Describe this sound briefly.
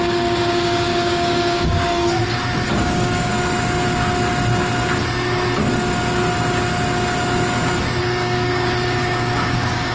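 Plate rolling machine running with a steady motor whine as its rolls bend a flat steel plate into a curve, the pitch shifting now and then as it works. A few knocks from the plate and rolls come along the way.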